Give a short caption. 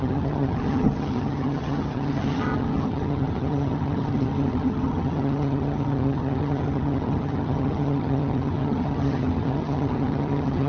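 A car driving through rain on wet city streets: steady low road and engine noise with a constant low drone.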